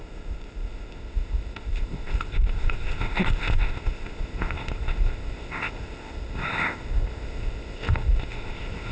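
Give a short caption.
Downhill mountain bike rattling and clattering over a rough dirt trail, with sharp knocks from bumps and a low buffeting wind rumble on the microphone.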